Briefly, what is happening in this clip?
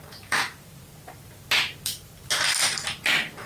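Irregular series of about ten short scratchy rustles and clicks: art supplies being handled as a felt-tip marker is picked out.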